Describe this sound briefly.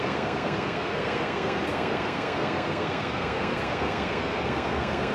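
A steady, even rushing noise with no distinct events.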